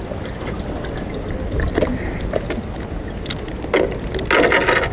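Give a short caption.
Small waves lapping against the rocks of a sea jetty.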